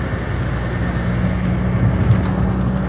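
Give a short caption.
Intercity coach's engine and road noise inside the passenger cabin while the bus is under way: a steady low drone.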